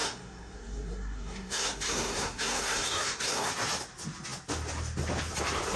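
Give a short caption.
Hands rubbing and scraping over the wet wooden formwork of a concrete countertop, in many short, irregular strokes.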